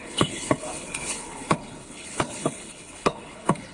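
Butcher's cleaver chopping beef on a round wooden chopping block: about seven sharp chops at an uneven pace.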